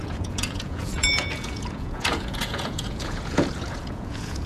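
Spinning reel's gears clicking as it is worked, in scattered short clicks over a steady low background rumble, with a brief high-pitched squeak about a second in.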